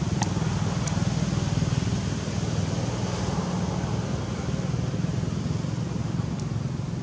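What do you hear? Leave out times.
Steady low rumble of background noise.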